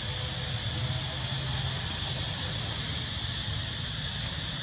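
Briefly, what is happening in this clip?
Outdoor ambience: a steady low hum and a steady high hiss.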